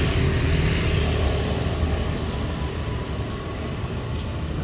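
Steady rumble of a passing vehicle, slowly fading.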